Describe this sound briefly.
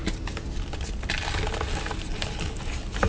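Blocks of gym chalk crushed and crumbled between bare hands over loose chalk powder: a dry, continuous crunching and crumbling.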